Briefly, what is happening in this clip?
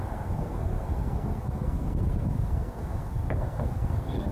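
Wind buffeting an action camera's microphone on a small sailboat under way, a steady low rumble.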